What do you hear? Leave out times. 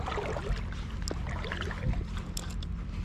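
Steady rush of stream water with scattered light clicks from a spinning reel being cranked while a hooked trout is reeled in.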